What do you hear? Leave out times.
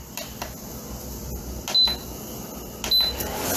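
Instant Pot control panel being set: a few soft button clicks and two short high beeps as the yogurt program is keyed in for 8 hours.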